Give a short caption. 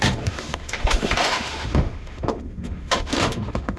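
Handling noises: a string of irregular knocks, thumps and rustles as a freshly caught Spanish mackerel is put into an open ice cooler on the boat, over a low steady hum.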